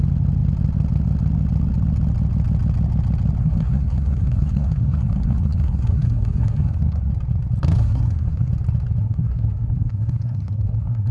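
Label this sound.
motorcycle engine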